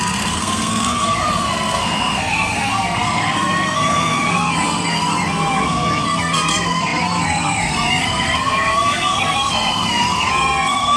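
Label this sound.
siren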